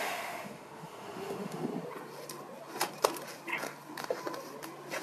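Bull elephant seal hauling its heavy body over grass and onto a concrete path: a short rushing noise at the start, then scattered scrapes and knocks, with a couple of sharper knocks about three seconds in.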